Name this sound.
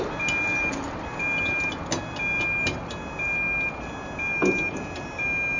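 level crossing alarm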